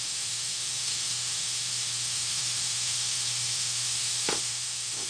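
Ground pork frying in an aluminium wok: a steady sizzling hiss, with two short clicks near the end.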